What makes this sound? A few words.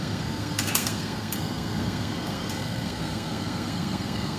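room tone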